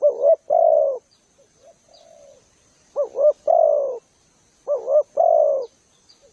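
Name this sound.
spotted dove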